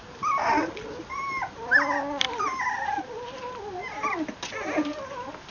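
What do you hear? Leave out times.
A litter of young cocker spaniel puppies whimpering and squealing, with many short, high-pitched cries that rise and fall and overlap.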